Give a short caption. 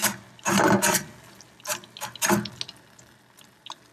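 A metal fork scraping and stirring scrambled duck eggs against the bottom of a stainless steel skillet.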